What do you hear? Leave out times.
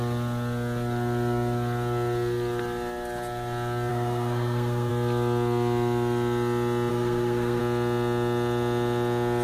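Electrical boxes humming on mains power.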